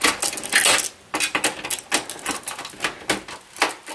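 Precision screwdriver turning a fan screw in a steel computer case: a run of small irregular metal clicks and light scrapes, with a denser flurry about a second in. The screw is free-spinning rather than biting tight.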